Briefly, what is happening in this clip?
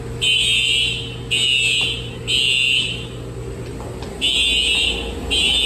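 Simplex TrueAlert fire alarm horns sounding in the three-blast evacuation pattern.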